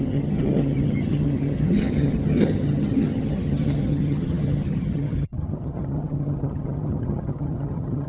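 A small motorboat's engine running on the water, its pitch rising briefly a few times. About five seconds in, the sound cuts to a steady low wind rumble on the microphone.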